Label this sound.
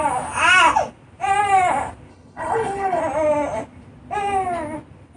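baby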